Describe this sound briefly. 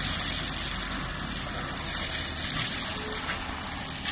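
LiuGong mini excavator's engine running under load while its Brush Wolf 4800X hydraulic brush-cutter head spins and shreds dense brush and saplings, a steady hissing shredding noise over the engine drone that swells slightly now and then.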